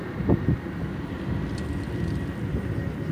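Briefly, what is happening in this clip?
Street traffic noise with wind on the microphone.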